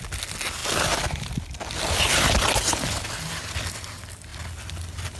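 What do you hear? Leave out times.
Rustling and handling noise as a handheld camera is moved close through pumpkin leaves and grass.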